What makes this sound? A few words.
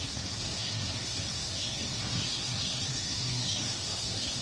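insects and bird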